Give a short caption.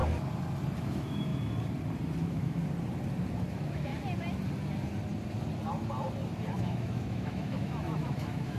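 Busy street ambience: scattered chatter of many people over a steady low rumble of road traffic and motorbikes.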